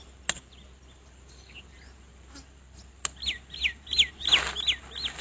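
A bird calls a quick run of about six falling notes a little past the middle. Around it come a few sharp snaps as okra pods are broken off the plant by hand.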